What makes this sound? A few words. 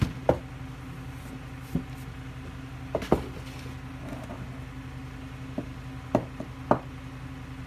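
flower pot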